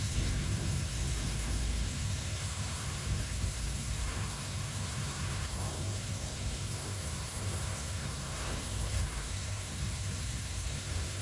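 Handheld mini sandblaster hissing steadily as it blasts abrasive at a small model car body part, stripping the paint. Near the end the hiss cuts off suddenly, followed by a single sharp click.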